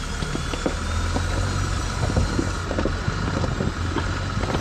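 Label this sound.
pickup truck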